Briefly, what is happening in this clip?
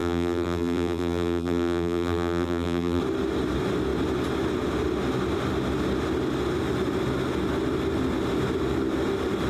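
De Havilland Canada Dash 8 Q400's Pratt & Whitney PW150A turboprop engines and propellers running steadily at taxi power, heard inside the cabin as an even drone with a steady hum.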